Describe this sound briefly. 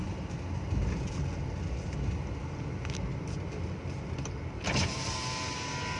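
Steady road and engine noise inside a moving car's cabin.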